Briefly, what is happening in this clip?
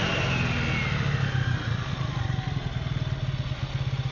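GY6 125 cc single-cylinder four-stroke scooter engine running at idle.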